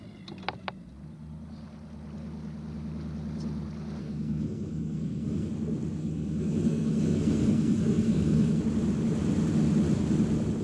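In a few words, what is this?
outboard motor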